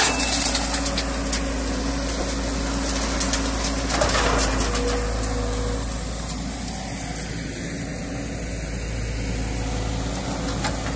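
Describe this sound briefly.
JCB tracked excavator's diesel engine running steadily as the machine swings and scoops from the river.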